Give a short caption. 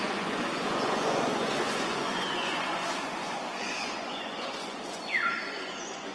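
Infant macaque giving a few short, high calls that fall in pitch.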